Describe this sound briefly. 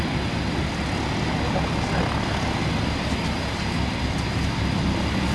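Jet noise from a Boeing 787 Dreamliner's twin engines as it banks past and flies away.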